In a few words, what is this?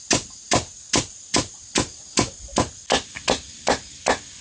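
knife chopping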